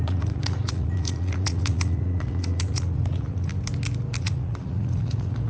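Squirrel eating, its teeth cracking and crunching seeds in quick, irregular crisp clicks, over a steady low hum.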